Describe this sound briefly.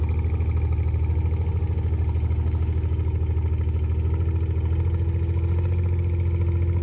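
Boat engine running steadily: a low, fast-pulsing drone.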